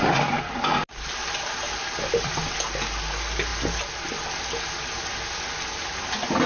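Onion-tomato spice masala sizzling and bubbling in oil in a large metal pot, a steady hiss with a few small pops: the bhuna stage, with a splash of water added cooking off. The sound cuts out briefly about half a second in.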